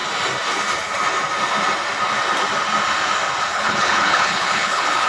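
Gas cutting torch hissing steadily as its flame burns through steel.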